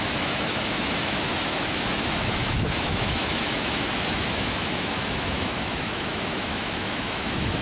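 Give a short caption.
High storm wind rushing through the trees with rain, a steady loud hiss, while gusts buffet the microphone in low, uneven rumbles.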